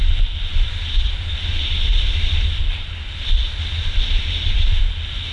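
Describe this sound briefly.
Wind buffeting the microphone of a camera on a mountain bike riding fast down a dirt downhill trail. A steady hiss from the tyres and bike rolling over the dirt runs over a gusty low rumble.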